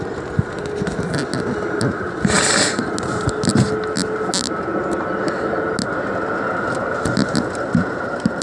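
Scattered, irregular sharp taps and clicks, one or two a second, over a low steady background hiss with a faint steady tone.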